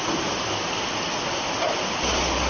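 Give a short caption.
Steady hiss of heavy rain falling.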